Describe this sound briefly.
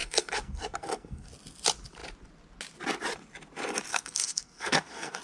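Small scissors cutting through the sticker seal on a small cardboard box, with the box handled against the blade: an irregular run of quiet snips, clicks and scrapes.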